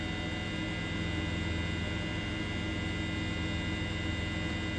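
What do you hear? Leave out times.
Steady, unchanging hum made of many held tones, with a strong low drone underneath and no breaks or separate events.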